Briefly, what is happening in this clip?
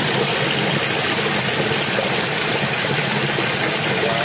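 Shallow mountain stream flowing.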